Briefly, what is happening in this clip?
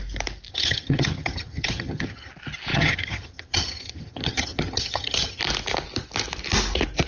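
Clear plastic shrink wrap being torn and crinkled off a card case's retail box.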